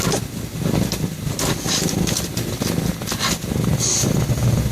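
Domestic cat purring close up, a low hum in repeating pulses, with a few short soft clicks or rustles, the loudest about four seconds in.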